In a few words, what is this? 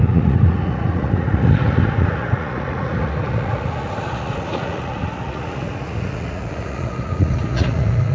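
semi truck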